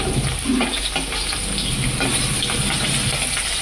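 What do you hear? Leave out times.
Fish pieces sizzling and spattering as they shallow-fry in hot mustard oil in an iron kadhai, with scattered pops. Now and then a metal spatula scrapes and taps against the pan as the pieces are turned.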